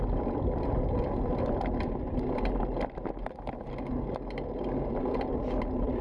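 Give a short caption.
Mountain bike rolling fast over a rough dirt trail: a steady rumble of tyres and wind on the mounted camera, with frequent clicks and rattles from bumps.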